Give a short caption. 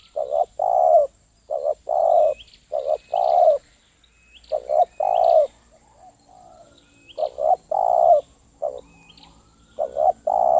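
Spotted doves cooing over and over: phrases of two to four low, hoarse coo notes with short pauses between them. Faint, short, high chirps repeat behind the coos.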